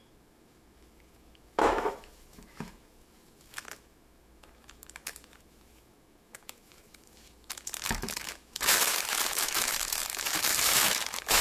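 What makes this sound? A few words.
plastic wrapper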